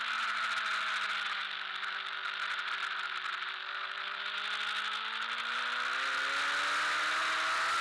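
Suzuki sportbike engine under load on a race track, holding steady revs through a corner with a slight drop, then accelerating with a rising pitch from about five and a half seconds in. Heavy wind rush over the onboard camera.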